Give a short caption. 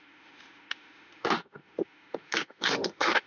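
Tarot cards being shuffled by hand, as a string of irregular sharp snaps and slaps of the deck.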